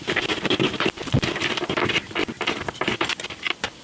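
Grimy steel nuts, bolts and spring washers being scrubbed on a wooden workbench to knock off the worst of the grime after degreasing: irregular scratching and rubbing with small metal clicks, ending in one sharp click.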